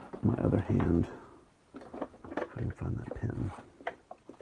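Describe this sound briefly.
Low, indistinct speech that the transcript did not catch, with a few small clicks from tools or thread being handled.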